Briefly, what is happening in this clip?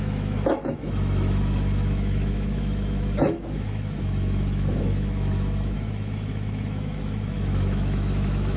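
JCB 8030 ZTS mini excavator's diesel engine running under hydraulic load as the arm and bucket work.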